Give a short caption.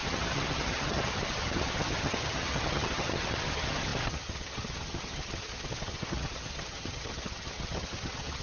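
Amplified noise from old silicon Miniplast transistors played as sound: a steady hiss with small pops.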